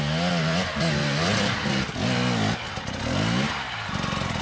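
Dirt bike engine revving up and down in about five short bursts under load as the bike climbs a steep, rough hill, then running more steadily near the end.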